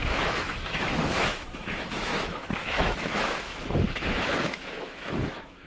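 Skis scraping and carving on firm, wind-packed snow through mogul turns, the hiss swelling with each turn about once a second, over wind rumbling on the camera microphone.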